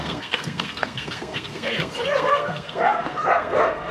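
A litter of puppies yelping and squeaking, many short high cries overlapping, with louder, lower yelps joining in about halfway through.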